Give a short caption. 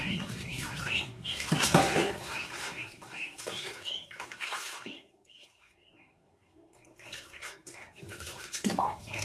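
Water splashing and sloshing in a plastic basin as a duckling is washed by hand, with the duckling's repeated high peeping.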